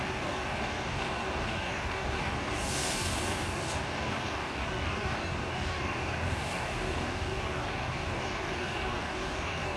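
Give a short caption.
Diesel coach bus engine idling steadily.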